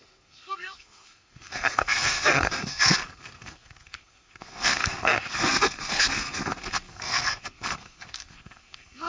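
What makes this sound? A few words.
dog digging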